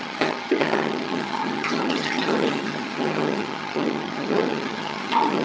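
Molten candle wax dripping and streaming off a dipped candle back into a wax vat, with a few sharp clicks.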